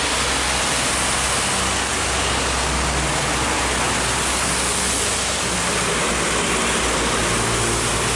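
Heavy trucks passing on a wet road, their diesel engines giving a steady low drone under a continuous hiss of rain and tyres on the wet asphalt.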